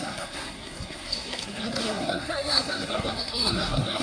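Workers' voices talking at a distance, with occasional knocks of shovels and hoes digging into soil.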